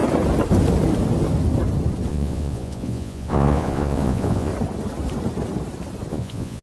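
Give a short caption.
Heavy rain with two rolls of thunder.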